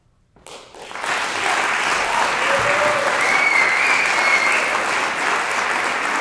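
Audience applauding. The clapping begins about half a second in and swells quickly to a steady, full level.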